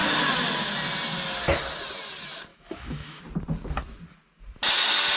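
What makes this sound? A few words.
cordless drill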